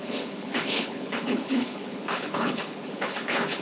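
Chalk scratching and tapping on a blackboard as lines are drawn: short, irregular strokes, roughly three a second.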